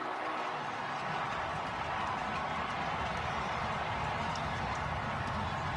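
Stadium crowd cheering steadily after a touchdown.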